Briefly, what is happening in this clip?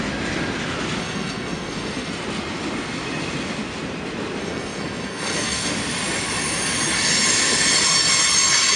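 Freight cars rolling past on the rails, a steady noise of wheels running over the track.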